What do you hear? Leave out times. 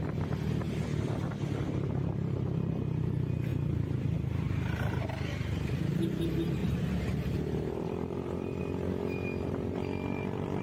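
Motorcycle engine running while riding down the road, with wind noise over the microphone.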